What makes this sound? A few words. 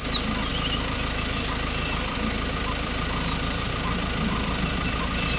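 vehicle engine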